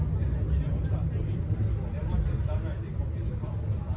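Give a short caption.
Cabin sound of a MAN NL323F (A22) single-deck diesel bus on the move: steady low engine and drivetrain noise with road noise.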